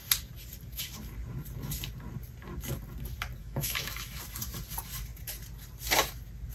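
Paper being folded and creased by hand: faint rustles and light scrapes as fingers press and slide along the sheet, with a louder rustle about five and a half seconds in.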